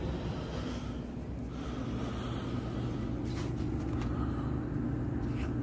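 Indoor air handler blower running steadily at a lowered speed in cooling mode, an even low hum with air noise. The speed was cut to reduce airflow and pull more moisture out of the air.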